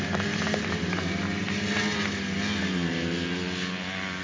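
Several off-road motorcycles riding off across a grass field, their engines running loudly together, with the engine pitch rising and falling as the riders change speed.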